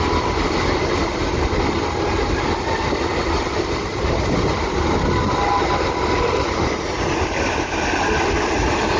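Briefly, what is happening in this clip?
Steady rumble of a ro-pax ferry's engines and machinery heard from an open deck, mixed with wind on the microphone, as the ship gets under way.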